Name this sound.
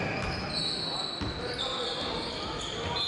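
basketball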